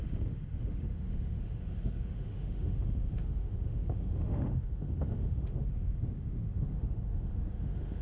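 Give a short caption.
Kubota SVL compact track loader's diesel engine running steadily.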